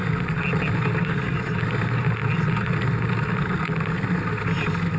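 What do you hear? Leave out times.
Steady wind and road rumble picked up by a bike-mounted GoPro while a mountain bike is ridden, with scattered small clicks and rattles.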